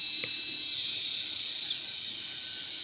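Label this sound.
insects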